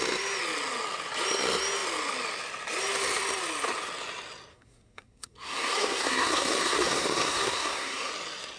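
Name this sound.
chainsaw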